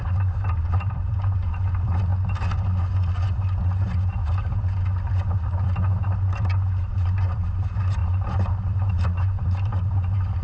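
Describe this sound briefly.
Underwater noise on a towed scallop survey dredge: a steady low engine drone, typical of the towing vessel's engine and propeller carried through the water and tow wire, with scattered irregular clicks and knocks.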